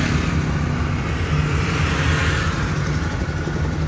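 Small manual car driving along the road, heard from inside the cabin: a steady engine drone and road rumble.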